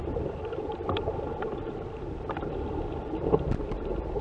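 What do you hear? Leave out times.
Muffled underwater sound heard through an action-camera housing: rushing, gurgling water under a steady hum of several tones, with scattered clicks.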